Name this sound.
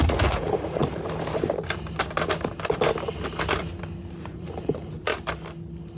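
toy gun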